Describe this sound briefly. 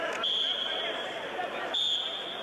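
Referee's whistle blown in a few steady, shrill blasts, each a little different in pitch, over the murmur of an arena crowd. It signals the wrestlers to restart the bout in the standing position.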